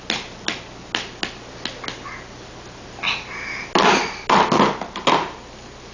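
Hard plastic rings of a baby's ring-stacking toy clacking. Light taps come about three a second at first. Near the end comes a short burst of louder knocks as the rings are pushed onto the post, with a brief faint voice just before it.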